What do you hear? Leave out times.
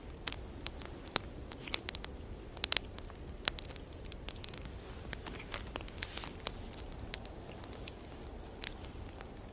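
Campfire crackling, with irregular sharp snaps and pops.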